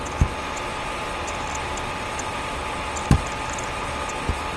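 Computer mouse clicks and small desk bumps over a steady background hum. There is a soft thump under half a second in, one sharp click a little past midway, and two more soft thumps near the end.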